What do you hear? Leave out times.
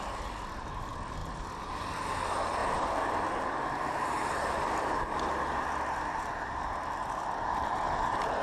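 Riding noise from a bicycle picked up by a GoPro action camera.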